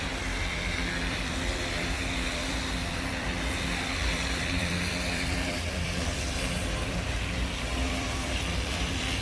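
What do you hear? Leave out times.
Engine noise running steadily at an unchanging pitch, the continuous hum of motor vehicles or machinery.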